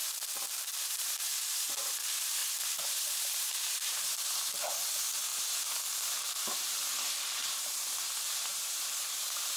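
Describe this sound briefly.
Shredded cabbage, carrot and chickpeas sizzling quietly in a nonstick frying pan. A wooden spatula stirs through them with soft, irregular knocks and scrapes, mostly in the first two-thirds.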